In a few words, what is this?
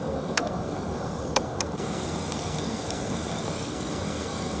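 sizzling meat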